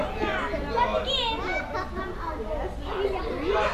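Children's voices chattering and calling out over one another, high-pitched and indistinct, with no clear words.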